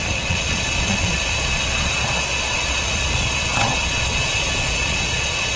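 Steady background noise: a low rumble and an even hiss, like wind on the camera microphone, with no clear event.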